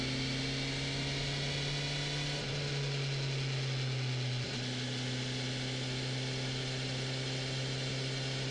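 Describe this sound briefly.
BMW S1000XR's inline-four engine under way, pulling up through the gears with a stepped rising pitch and short breaks at each shift.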